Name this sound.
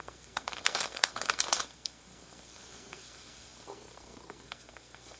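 plastic bag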